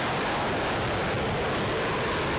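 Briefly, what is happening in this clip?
Eurofighter Typhoon's twin EJ200 turbofans in full afterburner during takeoff and a steep pull-up: loud, steady jet noise.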